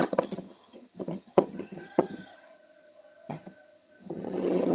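Hard snap-on iPod case being handled and set on a wooden desk: a series of sharp clicks and knocks, with a faint steady tone for a moment in the middle and a soft rustling hiss near the end.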